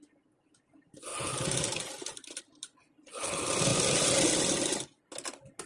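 Black domestic sewing machine running as it stitches, in two short bursts of about a second and two seconds with a pause between them, followed by a few light clicks near the end.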